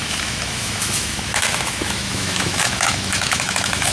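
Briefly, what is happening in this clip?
Irregular sharp clicks and snaps.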